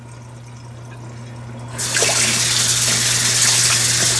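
Sink faucet turned on about two seconds in, hot water running hard and splashing over a brass clock movement as it is rinsed of soap.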